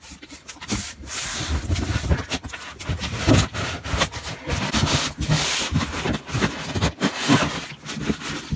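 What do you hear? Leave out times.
Unpacking sounds: a styrofoam packing block and cardboard box flaps rubbing and scraping as they are handled, with plastic wrap rustling and a few sharp knocks.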